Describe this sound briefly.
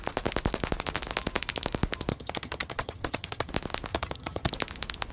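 Bat echolocation calls heard through a bat detector: quick, irregular clicks and wet smacks.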